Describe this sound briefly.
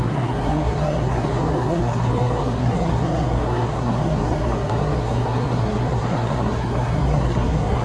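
Steady outdoor hum of distant traffic and machinery.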